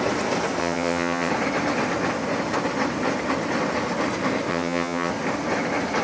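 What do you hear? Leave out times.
Kubota combine harvester running steadily while its unloading auger pours grain, a dense even mechanical rattle with a hiss over it.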